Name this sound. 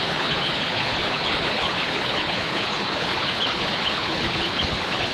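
outdoor ambience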